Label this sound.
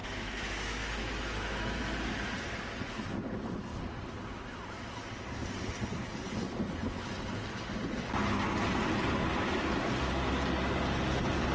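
siren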